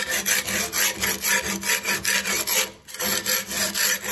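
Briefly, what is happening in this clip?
Metal putty knife scraping dried masonry adhesive off the seams of foam-concrete blocks: a continuous rasping scrape.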